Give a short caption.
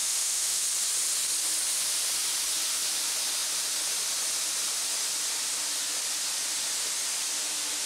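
N gauge model trains running on the track: a steady hiss of small wheels rolling on rail, with a faint motor hum underneath.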